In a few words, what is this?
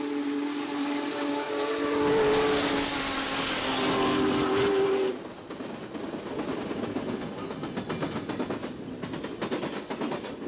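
steam locomotive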